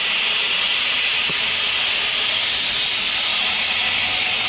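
Steam locomotive standing with steam hissing from it, a steady even hiss.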